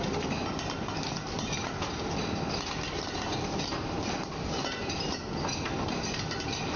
Briqueterie Le Croc, Les Rairies, France - Briqueterie Le Croc - Brick & Ceramic factory
Various noises within the brick factory. The tinkling sound is caused by broken bricks falling off a conveyer belt.